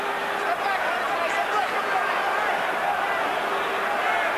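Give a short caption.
Boxing arena crowd: a steady murmur of many voices with no cheering peaks.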